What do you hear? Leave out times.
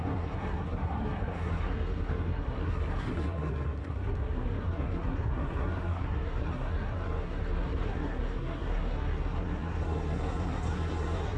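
Tractor diesel engine running steadily under way, heard from inside the cab as a loud, even low drone.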